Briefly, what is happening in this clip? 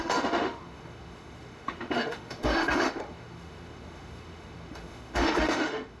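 Weight plates on a loading pin and the chain linking them to curl handles, clinking and clanking with each repetition of a curl.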